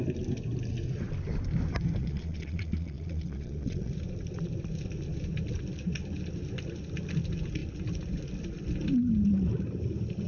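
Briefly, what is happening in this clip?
Muffled underwater sound of scuba divers' regulators and exhaled bubbles, a steady low wash with scattered bubbling clicks.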